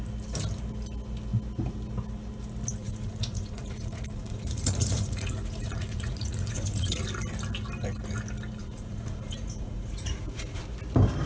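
Rinse water trickling and dripping, with light clinks and a spell of splashing in the middle. Near the end come two sharp knocks about half a second apart, the loudest sounds.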